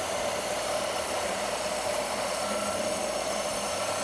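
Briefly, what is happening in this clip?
Planetary abrasive belt polishing machine running, its belt grinding and buffing a bent brass faucet spout as it is worked through the head by hand. The sound is a steady, loud abrasive hiss over a constant machine hum.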